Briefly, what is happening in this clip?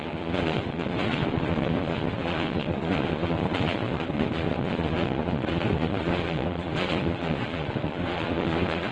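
Passenger train running at speed, its coach wheels rumbling steadily on the track.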